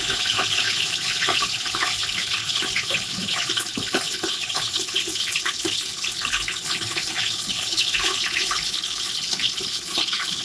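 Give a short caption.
Cooking sounds.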